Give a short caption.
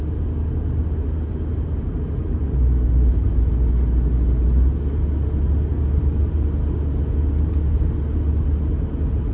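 Car driving.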